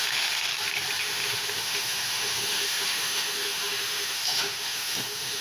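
Drops of gram-flour batter frying in hot oil as boondi: a steady sizzle that slowly dies down as the bubbling subsides and the boondi cooks through. A couple of light clicks near the end.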